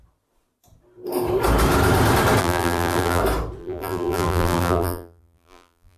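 Domestic electric sewing machine topstitching fabric. Its needle runs fast from about one and a half seconds in, slows briefly near the middle, then runs again and stops a couple of seconds before the end. Faint handling sounds come before and after the stitching.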